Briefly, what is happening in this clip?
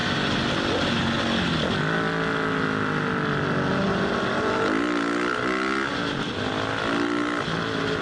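Motorcycle engine heard from the rider's helmet, revving up and dropping back again and again through gear changes, under steady wind rush over the microphone.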